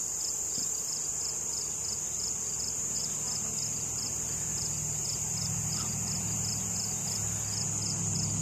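Steady high-pitched trilling of insects, with a low honeybee hum that grows stronger about halfway through as bees swirl around the open hive during frame handling.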